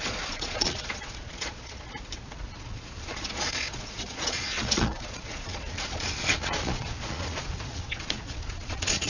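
Pine swag stems rustling and crackling as hands twist and bind two bunches together. There are scattered small clicks and several louder rustles about three and a half, four and a half, six and a half and nine seconds in.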